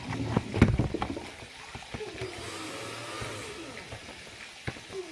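Handling noise from a plastic modem housing: clicks and knocks as small metal connector parts are fitted by hand. There is a quick cluster of knocks about half a second in, then a few single clicks over a steady low hiss.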